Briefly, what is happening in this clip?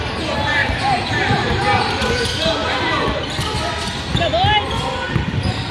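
A basketball dribbled and bouncing on a hardwood court during a youth game, with sneakers moving and a steady mix of players' and spectators' voices echoing in a large gym.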